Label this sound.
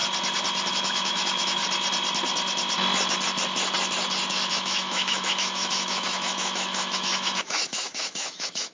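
spray gun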